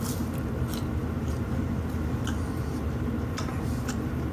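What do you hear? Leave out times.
Crispy baked chicken skin being chewed with the mouth close to the microphone: irregular crunching crackles over a steady low hum.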